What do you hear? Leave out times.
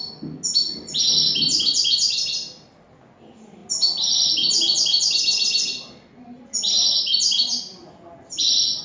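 A caged European goldfinch singing.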